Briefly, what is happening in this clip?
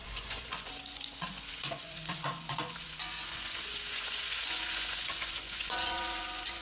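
Garlic sizzling in hot oil in a steel wok, with a metal utensil clicking and scraping against the pan.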